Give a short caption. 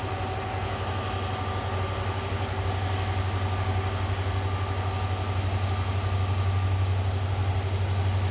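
An HŽ 2063-series diesel locomotive's engine working hard as it accelerates a loaded freight train.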